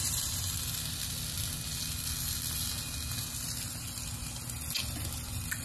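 Sauced pork shoulder sizzling on a grill grate, with one sharp pop about five seconds in.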